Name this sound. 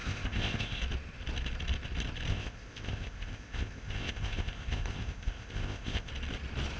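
motorcycle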